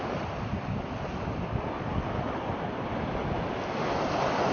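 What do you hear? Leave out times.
Surf breaking and washing up a sandy beach.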